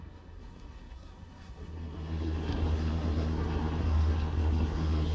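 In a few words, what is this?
motorboat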